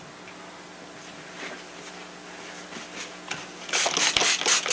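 A faint steady hum, then, near the end, about a second of quick rustling and rubbing strokes as a paper towel is handled while wiping excess glue from a foam wing joint.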